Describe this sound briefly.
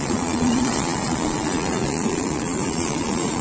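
Komatsu PC200 excavator's diesel engine running with a steady hum as the machine tracks through shallow seawater, with waves washing against the rocks.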